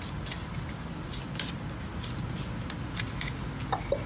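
Playing cards being handled and laid on a tabletop: a scatter of light clicks and taps, several in quick succession near the end, over a low steady room hum.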